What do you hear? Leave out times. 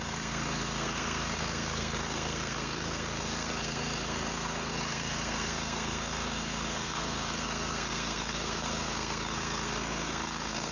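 Wood-Mizer LT35 hydraulic band sawmill cutting through a walnut log.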